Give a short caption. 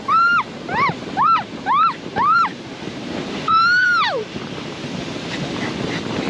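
A person shrieking again and again: about eight short, high-pitched cries that rise and fall, the last one longer and sliding down.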